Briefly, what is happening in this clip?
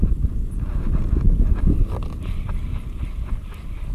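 Low rumbling wind noise on the microphone over a small wooden boat, with a few sharp clicks and knocks of a spinning rod and reel being handled as a lure is cast and retrieved.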